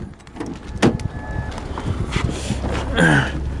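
Car door of a 2000 Ford Taurus: a sharp latch click about a second in, then rustling as someone climbs into the seat, and a cough near the end.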